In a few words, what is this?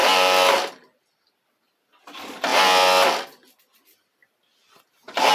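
overlock machine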